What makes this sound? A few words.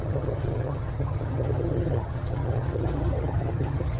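pigeon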